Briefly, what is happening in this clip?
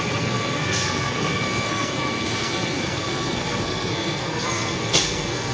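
Singapore MRT train heard from inside the carriage: a steady rumble of the moving train with a faint, steady high whine over it.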